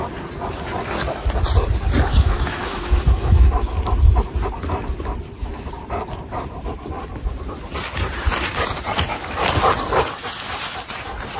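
Turkish shepherd dog panting, faint, with short scuffing noises in the last few seconds.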